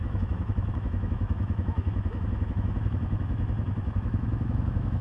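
Off-road vehicle engine running steadily close by: a low rumble with a fast, even pulsing beat.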